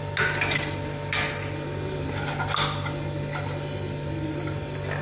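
Cumin seeds sizzling faintly in hot oil in a nonstick pot, with a handful of light clicks and taps of a wooden spatula and utensils against the pot as asafoetida is added and stirred in.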